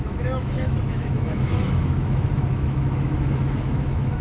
Guayaquil, Équateur - in the bus
Guayaquil, Ecuador, 17 December 2014